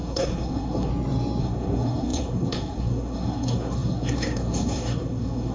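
Person chewing food, with faint scattered wet mouth clicks and smacks; the sharpest click comes about a third of a second in.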